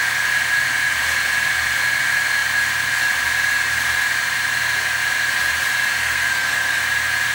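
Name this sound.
milling machine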